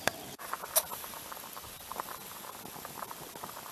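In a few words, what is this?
boiling water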